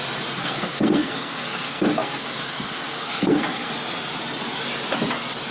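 Three dull knocks on a wooden tabletop, about a second apart, over a faint steady hiss.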